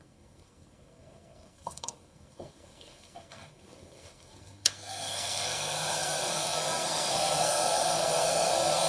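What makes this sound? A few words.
heat gun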